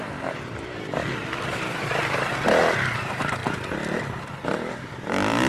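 Enduro dirt bike engines revving hard under acceleration, the pitch rising and falling with throttle and gear changes, with louder surges about two and a half seconds in and near the end.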